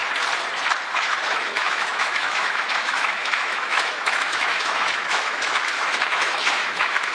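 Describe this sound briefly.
A large audience applauding, many people clapping together in a steady, sustained ovation.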